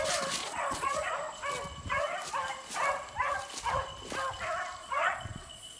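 Beagles baying on a rabbit's trail: a steady run of short, pitched bawls, two to three a second, that grow fainter and stop shortly before the end.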